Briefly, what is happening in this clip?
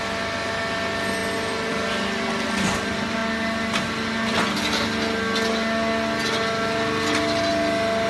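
Fully automatic horizontal hydraulic baler running, with a steady multi-tone whine and hum from its machinery.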